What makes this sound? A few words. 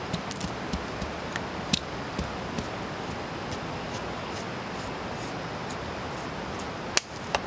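knife carving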